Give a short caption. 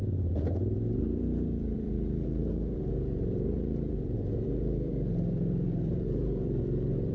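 Side-by-side UTV engine at low revs, its pitch rising and falling as the machine crawls over rocks.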